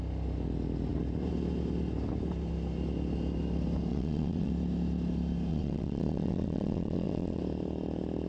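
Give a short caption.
Motorcycle engine running at road speed, its pitch climbing and falling with throttle and gear changes.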